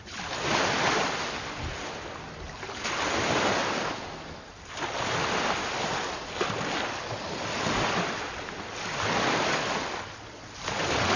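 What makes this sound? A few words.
waves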